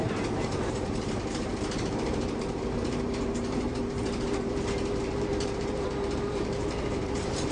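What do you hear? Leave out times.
Cabin noise of a bus travelling at speed along an open road: a steady engine drone with a held hum, over continuous tyre and road noise.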